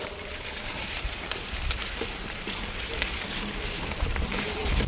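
Mountain bike tyres rolling over dry fallen leaves and dirt, a steady crackling with scattered small clicks and rattles, and one sharp knock about five seconds in.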